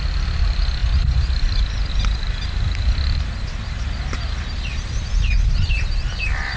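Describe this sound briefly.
Rural outdoor ambience: birds chirping in short, quick, downward-sweeping notes, in two clusters, over a steady high-pitched buzz.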